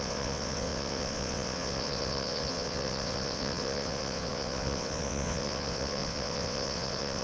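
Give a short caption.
Diesel engines of a farm tractor and a JCB 3DX backhoe loader running steadily at low revs.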